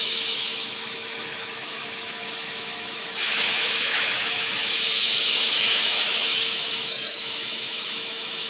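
CNC machining centre drilling holes in a metal plate with a long twist drill: a steady machine hum with a constant whine. A louder hissing rush comes in about three seconds in and lasts to about seven seconds, ending with a brief high squeal.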